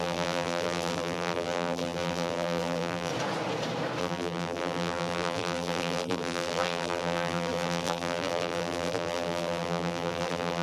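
Long-reach demolition excavator running steadily with a constant hum, its hydraulic crusher jaw breaking up concrete slabs. Chunks of concrete and debris clatter down in scattered sharp knocks, the loudest about six and a half and eight and a half seconds in.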